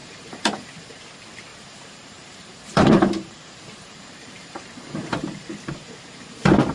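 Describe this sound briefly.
A few irregular knocks or thuds.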